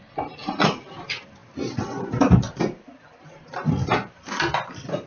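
Plastic shrink-wrap crinkling and a cardboard trading-card box being handled and opened, with irregular light taps and knocks against a glass tabletop as the card packs are pulled out.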